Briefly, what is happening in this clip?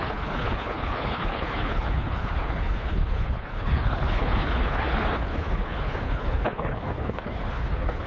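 Large iceberg breaking up and rolling in the sea: a steady, deep rumble and the surge of churning water, with wind buffeting the microphone.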